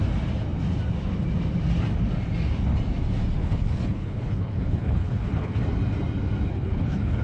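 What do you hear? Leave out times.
Container freight train's wagons rolling past close by: a steady low rumble of wheels on rail, with a few short knocks now and then.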